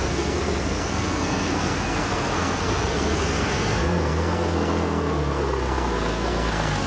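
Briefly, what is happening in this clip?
Gemballa-tuned Porsche twin-turbo engines running at low revs, in short clips that change abruptly.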